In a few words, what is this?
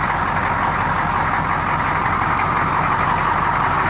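diesel engine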